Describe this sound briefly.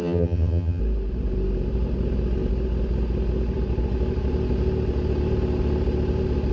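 Sport bike engine breathing through an SC-Project aftermarket exhaust, idling steadily at a stop.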